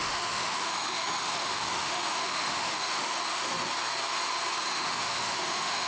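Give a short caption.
Electric drill turning a Jiffy mixer paddle in a container of glaze slurry, running at a steady speed with a high whine.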